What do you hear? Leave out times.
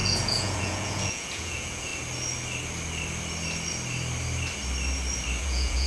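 Night insects such as crickets chirping in a steady, regular rhythm, with groups of faster pulses and a thin steady trill higher up. Beneath them runs a low drone that shifts in pitch a few times.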